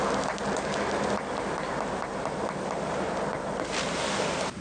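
A quick run of sharp clicks or taps, about three to four a second, over a steady hiss, cut off abruptly near the end.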